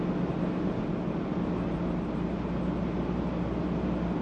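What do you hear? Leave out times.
Car driving at a steady speed: a continuous rush of tyre and road noise under a steady low drone.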